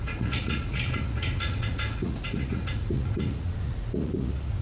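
Dry-erase marker writing on a whiteboard: a quick run of short, irregular squeaky strokes as words are written out.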